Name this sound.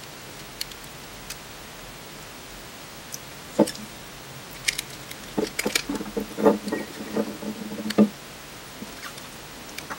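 handling noise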